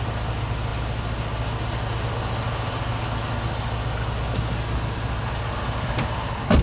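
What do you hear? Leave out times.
Semi-truck diesel engine idling, heard inside the cab.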